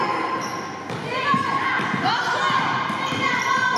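Youth basketball game in a large gym: a basketball bouncing on the court and sneakers squeaking in short high chirps, over echoing voices of players and spectators.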